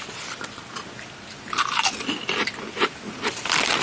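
Crunching and chewing of crispy snack chips close to a microphone, sparse at first and loudest in a dense run of crunches near the end.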